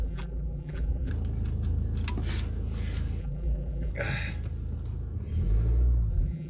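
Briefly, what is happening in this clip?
Steady low rumble inside a car's cabin with the engine running, with rustling and a few sharp clicks as the seatbelt is pulled across and fastened.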